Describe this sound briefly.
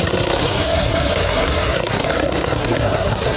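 Minibike's stage-two Tillotson 212 cc single-cylinder engine, fitted with an aftermarket header pipe, running steadily under way with wind noise.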